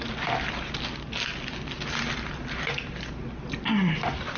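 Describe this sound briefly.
Close-up handling of a fried chicken sandwich in its paper wrapper: irregular small crackles and rustles as the wrapper crinkles and the crisp breaded chicken and bun are pulled apart by hand.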